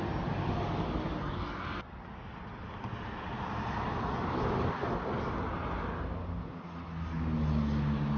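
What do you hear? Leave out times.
Motorway traffic passing at speed: a continuous roar of tyres and engines from lorries and cars.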